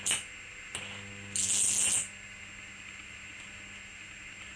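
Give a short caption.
Flyback transformer driven by a ZVS driver drawing high-voltage arcs.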